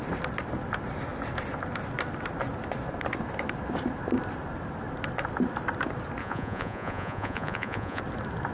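Light, irregular clicking and pattering of Maltese puppies' claws on a plastic mesh puppy tray, with a soft bump about four seconds in and another about five seconds in.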